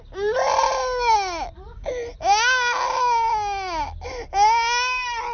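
A young child crying in three long wails, each rising and then falling in pitch, with short breaths between them.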